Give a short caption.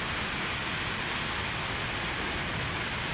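Hurricane-force wind and driving rain making a steady, dense rushing noise.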